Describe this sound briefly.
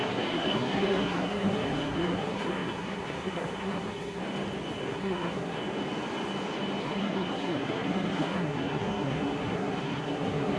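A stationary E7 series shinkansen standing at the platform with doors open, its onboard equipment giving a steady low hum and a thin high whine.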